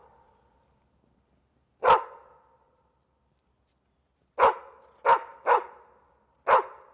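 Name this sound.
dog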